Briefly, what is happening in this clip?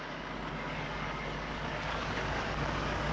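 Loaded timber truck with a trailer approaching on the road: its diesel engine and tyres grow steadily louder.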